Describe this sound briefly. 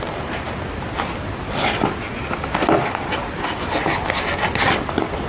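A small cardboard box being handled and opened, with scattered clicks and snaps of its flaps and card.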